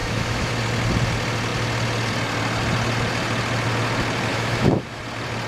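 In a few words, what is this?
truck engine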